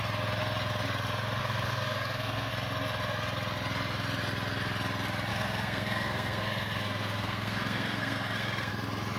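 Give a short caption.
Petrol walk-behind rotary tiller (mini power tiller) running steadily under load as its tines churn through the soil.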